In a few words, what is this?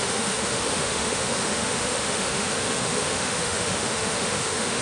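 waterfall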